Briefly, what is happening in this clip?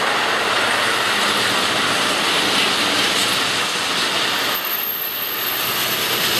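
A rail construction train of heavy track-maintenance machines and wagons rolling past: a steady rumble and rattle of wheels on rail.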